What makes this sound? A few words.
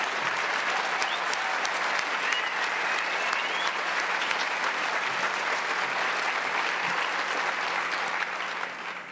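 audience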